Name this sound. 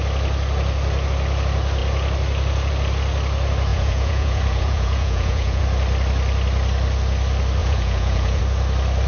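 excavator engine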